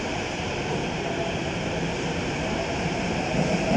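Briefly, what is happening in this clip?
Tokyo Metro 15000 series subway train pulling out of an underground station and picking up speed, with a motor whine whose pitch glides up and down over the running noise.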